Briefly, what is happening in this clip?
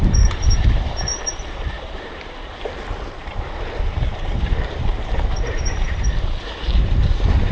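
Wind buffeting a GoPro Hero 3 action camera's microphone, mixed with the rumble and rattle of a cyclocross bike riding fast over rough grass and leaf-covered dirt.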